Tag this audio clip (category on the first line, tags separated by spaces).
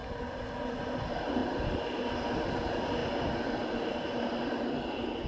Sound effects > Vehicles
Finland Public-transport Tram